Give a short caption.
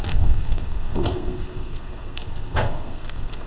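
Kittens clambering over a woven basket cat house: irregular scratchy clicks of claws on the weave.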